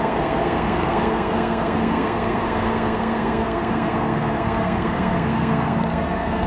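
Class 43 HST power car's MTU V16 diesel engine running loudly and steadily at close range, a constant engine hum that holds level throughout.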